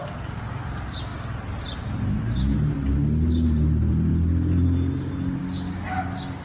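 Street sounds: a small bird chirps repeatedly, a short chirp every half second or so, while a motor vehicle's engine swells past in the middle, rising and falling in pitch.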